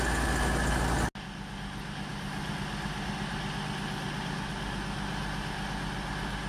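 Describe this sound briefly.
Class 222 Meridian diesel multiple unit running alongside the platform close by: a steady, loud rumble of its underfloor diesel engines and wheels on the rails, with a steady high whine.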